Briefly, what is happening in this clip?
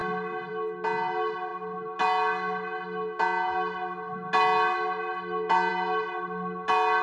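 The largest bell of a four-bell tower, tuned to G-flat, swinging a distesa.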